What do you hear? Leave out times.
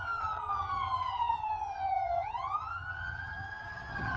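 Fire truck siren wailing. Each cycle sweeps quickly up in pitch.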